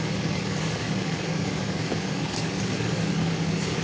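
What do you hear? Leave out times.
Steady low fan-like hum.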